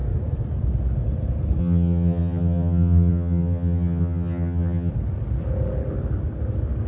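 Motorcycle engines in the surrounding rally traffic making a steady, loud low rumble, with a faint engine note rising out of it now and then.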